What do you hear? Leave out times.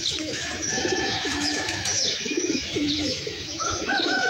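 Flock of domestic pigeons cooing at a loft.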